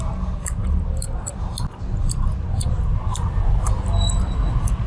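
Close-up sounds of someone chewing grilled sausage: irregular wet mouth clicks and smacks, over a steady low hum.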